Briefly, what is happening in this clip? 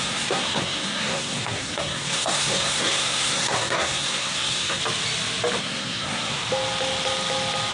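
Steady frying sizzle from sliced vegetables sautéing in an aluminium pot and pork belly frying in an iron pan beside it. A utensil clicks and scrapes against the pot as the vegetables are stirred.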